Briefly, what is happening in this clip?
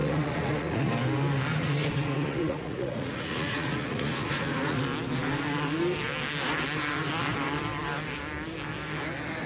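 Motocross dirt bikes racing on a track, several engines revving up and falling off repeatedly through jumps and corners.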